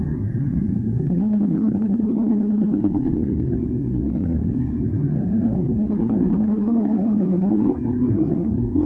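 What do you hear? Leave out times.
Experimental tape-loop sound-poetry piece of whistles and voice in a reverberation chamber, layered on a repeating loop. A dense, low rumbling wash runs throughout.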